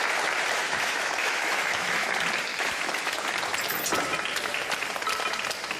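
A group of people clapping, dense steady applause.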